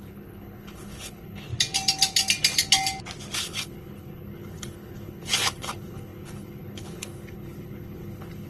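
Baking paper crinkling and rustling as cut scone-dough rounds are set down on a parchment-lined tray. A quick rattling run of scratchy crinkles comes about one and a half seconds in, then a couple of single rustles, over a faint steady room hum.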